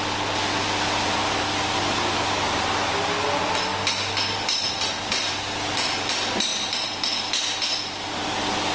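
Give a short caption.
Hammer striking sheet metal in a body shop, over a steady machine hum.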